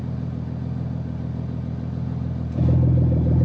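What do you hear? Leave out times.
BMW F80 M3's S55 twin-turbo inline-six running at the exhaust, with the revs rising and falling briefly a few times.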